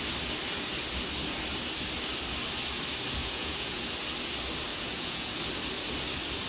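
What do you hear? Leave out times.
A steady hiss with a faint, even pulsing, unchanged throughout and with no distinct handling sounds.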